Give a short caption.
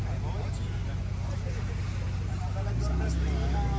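Sports-car engines at walking pace.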